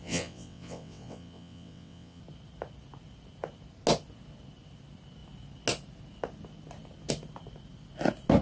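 Scattered small ticks and sharp clicks from alligator clips and wires being handled and clipped on and off a small bulb. The loudest clicks fall in the second half, about a second and a half apart, the last two close together.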